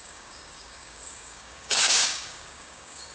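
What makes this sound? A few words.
slingshot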